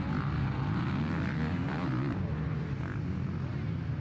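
Motocross bike engine revving hard, its pitch rising and falling several times as the throttle is worked.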